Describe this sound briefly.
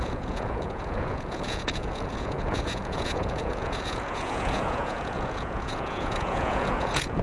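Steady wind rush on the microphone with road rumble from a camera moving along a freshly paved asphalt road.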